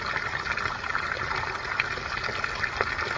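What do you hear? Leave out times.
Spring water falling into a small pond and running down a rocky stone channel: a steady gushing and splashing.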